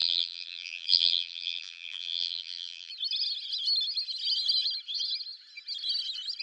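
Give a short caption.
Lesser whistling ducks calling: a flock's high, repeated whistles in a near-continuous chatter.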